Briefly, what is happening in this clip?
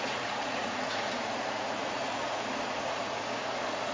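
LL-306 (X500) robot vacuum cleaner running across a tile floor: a steady whir of its suction motor and brushes.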